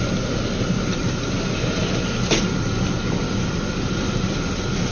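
Car engine idling, a steady low rumble heard from inside the cabin, with a single click about two and a half seconds in.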